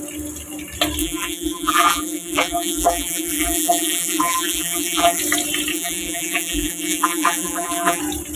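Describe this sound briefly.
Hot oil sizzling in a frying pan as nigella seeds, dried red chillies and a bay leaf fry in it, with scattered spits and pops.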